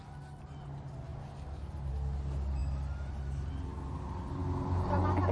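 Low, steady motor rumble that grows louder from about one and a half seconds in.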